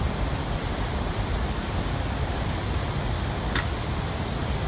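Steady background hiss, with one brief click about three and a half seconds in as the oil pickup tube, its O-ring oiled, snaps into the LS1 oil pump.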